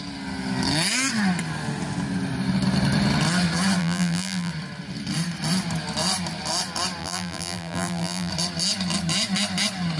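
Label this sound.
snowmobile engine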